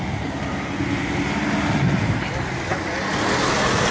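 Street traffic: a motor vehicle's engine running steadily with a low hum, growing slowly louder, with a rising hiss near the end.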